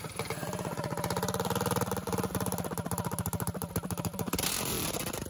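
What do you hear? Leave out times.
Predator 212cc single-cylinder engine in a stage 4 Hemi build, running through an open trumpet exhaust, a loud rapid firing beat.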